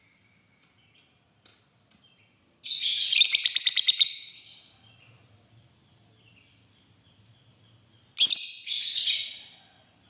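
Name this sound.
lovebird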